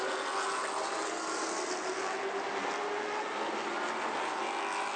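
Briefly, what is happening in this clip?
A pack of late model stock cars' V8 engines running at racing speed, a steady engine note over tyre and wind noise.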